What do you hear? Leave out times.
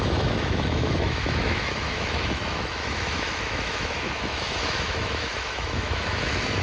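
Airbus A380 jet engines running as the four-engined airliner taxis.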